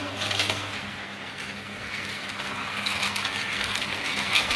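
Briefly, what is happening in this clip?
Battery-powered Tomy Plarail toy train whirring and rattling along plastic track, its coaches clicking over the rail joints.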